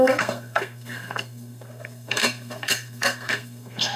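Littlest Pet Shop plastic toy figures and accessories clicking and clattering against a tabletop in several sharp taps as they are handled.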